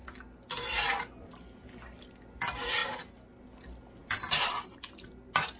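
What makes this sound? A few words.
spatula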